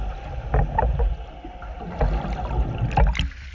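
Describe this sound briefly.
Water heard through a camera held underwater, muffled and low.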